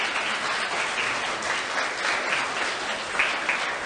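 An audience applauding, the clapping starting suddenly and holding steady.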